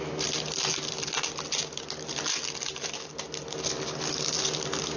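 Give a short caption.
A 2015 Allen & Ginter baseball card pack wrapper crinkling as it is handled and opened.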